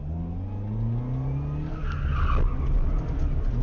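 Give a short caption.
Formula 1000 Nissan Micra rally car accelerating hard from a standing start, heard from inside the cabin. The engine note climbs repeatedly and drops back at each gear change.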